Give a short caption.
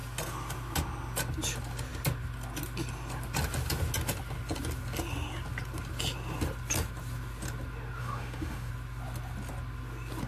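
Scattered clicks and light metallic rattles of bare copper ground wires being handled and bent inside a steel junction box, over a steady low hum.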